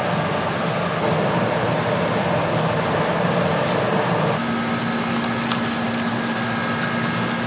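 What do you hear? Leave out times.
A steady mechanical hum, like kitchen machinery or an exhaust fan running, with a few sharp clinks of metal or dishes.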